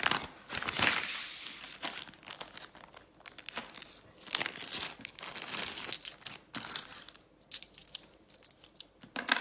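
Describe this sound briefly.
A padded paper mailer envelope being handled and torn open, its paper crinkling and rustling in irregular bursts.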